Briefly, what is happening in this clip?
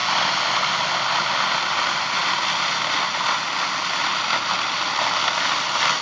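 John Deere 6R-series tractor running under load as it pulls a muck spreader whose spinning spreading mechanism throws slurry out in a steady, rushing spray.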